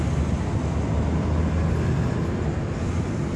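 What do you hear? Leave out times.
Steady road traffic noise, with the low hum of passing cars and trucks rising and falling in and out.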